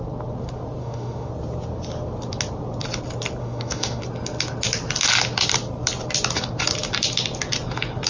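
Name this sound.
snack wrapper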